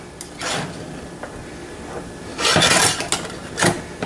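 Knife scraping and clicking against the metal lid of an opened tin can as the lid is pried up, in a few short bursts, the loudest about three seconds in.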